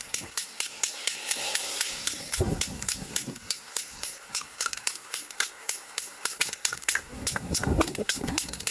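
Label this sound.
hammering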